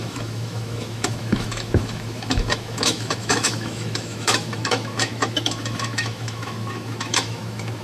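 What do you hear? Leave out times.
Irregular metal clicks and taps as an antenna head's metal mounting bracket is seated on a square metal mast and its pins are pushed through the holes, over a steady low hum.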